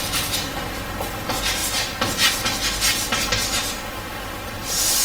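Chalk writing on a chalkboard: a run of short scratchy strokes as letters are formed, then a longer, steadier stroke near the end.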